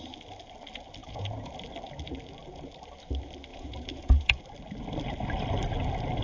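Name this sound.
underwater water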